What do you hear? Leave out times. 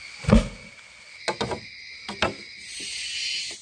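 Forest ambience of insects trilling and buzzing in steady high tones, with a few short bursts of high hiss. A few sharp knocks sound over it.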